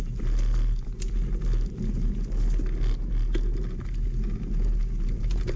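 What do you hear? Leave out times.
Mountain bike rolling along a dirt trail, with a steady low rumble and frequent small knocks and rattles from the bike over rough ground.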